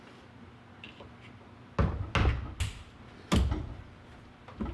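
Four sharp metal knocks in quick succession about two seconds in, then a lighter one near the end: a power steering rack and its tie rod knocking against a bench vise as they are handled.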